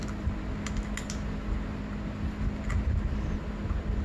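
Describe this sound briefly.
Light, scattered metallic clicks and ticks as small bolts and the rubber intake boot are handled and fitted by hand to the reed intake of a two-stroke dirt-bike cylinder.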